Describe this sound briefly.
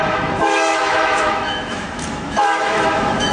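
CSX freight locomotive's air horn sounding a chord in a long series of blasts, some long and some short, for the grade crossing: really loud.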